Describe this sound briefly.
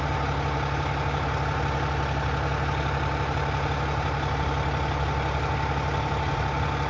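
Detroit Diesel Series 60 inline-six diesel of an American LaFrance aerial tower truck running steadily at idle, with a steady whine over the engine hum.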